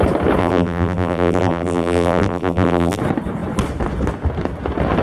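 Fireworks display: aerial shells bursting in a dense, irregular barrage of bangs and crackling.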